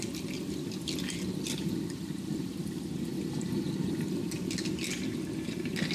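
Jebao DC submersible pump with a 3D-printed needle-wheel skimmer impeller, running with a steady churning and an irregular gargling as it sucks air in through its air tube and silencer and mixes it into the water.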